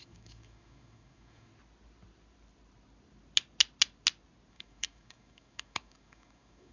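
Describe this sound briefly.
Sharp plastic clicks and taps from two lip tint tubes being handled.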